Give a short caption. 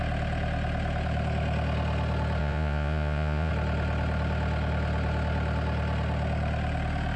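2005 Komatsu D21A-8 bulldozer's diesel engine idling steadily, heard close up at the open engine bay.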